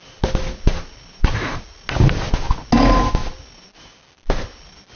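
A handful of sharp knocks and clicks, about six, spaced half a second to a second apart. One, about three seconds in, has a short ringing clink to it.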